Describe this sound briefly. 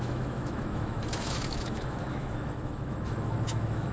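Steady engine and tyre hum of a car driving at about 30 mph, heard from inside the cabin.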